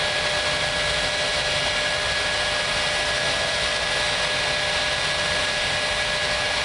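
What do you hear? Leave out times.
Jet car's jet engine running in place.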